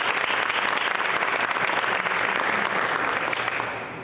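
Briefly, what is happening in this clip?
Congregation applauding.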